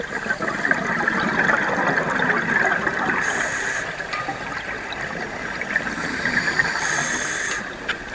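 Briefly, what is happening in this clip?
A scuba diver breathing through a regulator, heard underwater.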